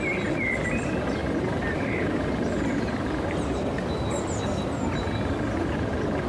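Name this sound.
birds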